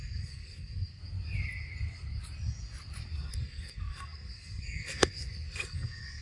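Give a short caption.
Steady, high-pitched insect chorus.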